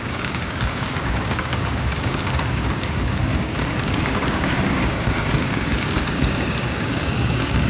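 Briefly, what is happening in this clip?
Model freight train rolling past close by, its wheels making a steady rolling clatter on the track.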